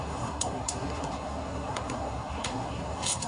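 Hand wrench working the distributor's retaining (timing) bolt loose: a few scattered metallic clicks, then a quicker run of clicks near the end, over steady background noise. The bolt is tight to begin with.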